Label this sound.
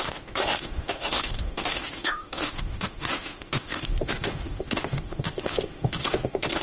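rocks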